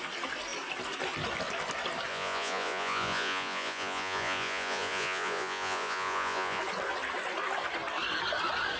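Creek water pouring and splashing over a small waterfall, with the whine of an RC crawler's electric motor rising and falling as it climbs through the water, louder near the end.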